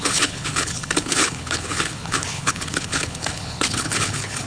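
Coarse salt crunching and lemongrass stalks rustling as they are pressed and laid in the salt in an aluminium pot: irregular crackles and clicks, with one sharper click near the end.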